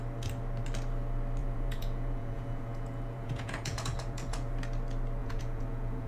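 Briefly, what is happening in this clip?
Computer keyboard keystrokes: scattered single taps.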